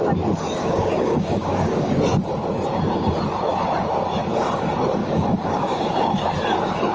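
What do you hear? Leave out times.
Passenger train running along the track, heard from inside a carriage: a steady rattle and clatter of wheels and carriage.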